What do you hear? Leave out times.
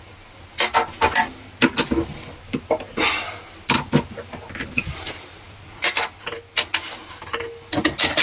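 Benchtop drill press being set up: scattered clicks and knocks of the chuck and wood blocks being handled, and a low rumble while the table's height crank is turned.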